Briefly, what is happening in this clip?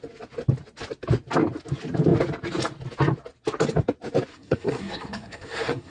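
Screen spline roller run along a window-screen frame, pressing the spline cord and mesh into the groove. It makes irregular short clicks and taps.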